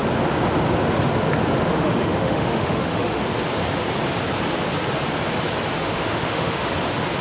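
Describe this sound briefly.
Steady rush of river water.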